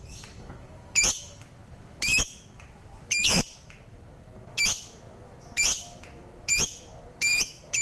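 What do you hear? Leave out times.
Lutino peach-faced lovebird calling.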